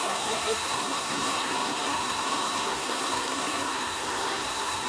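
Specto 9.5 mm cine projector running, a steady mechanical clatter from its film transport.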